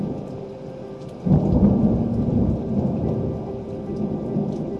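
Steady rain with a clap of thunder breaking about one and a half seconds in, then rumbling and slowly fading.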